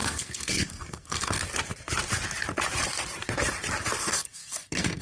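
Packaging crinkling and rustling as items are handled and taken out of a box, with scattered irregular taps and scrapes.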